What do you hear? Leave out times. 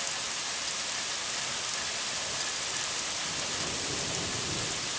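Heavy rain pouring steadily.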